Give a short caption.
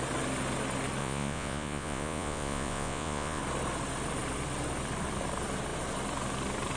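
Airbus EC175 helicopter's rotors and turbines running loud and steady as it lifts off and climbs away. A high thin whine sits over a deep rotor hum.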